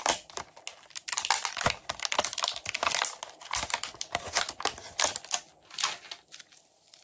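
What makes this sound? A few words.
plastic packaging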